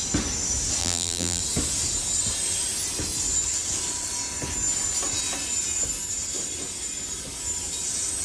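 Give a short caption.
Covered hopper wagons of a freight train rolling slowly past on steel wheels.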